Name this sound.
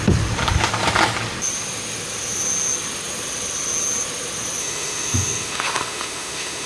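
insects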